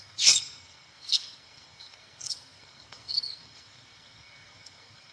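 Baby long-tailed macaque giving four short, high-pitched squeaks spread over about three seconds, the first the loudest.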